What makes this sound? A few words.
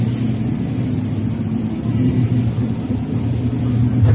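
machinery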